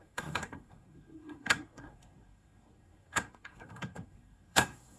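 Scattered light clicks and taps of fingers handling the plastic case, wires and tape mechanism of an opened cassette player, irregular, with the loudest click near the end.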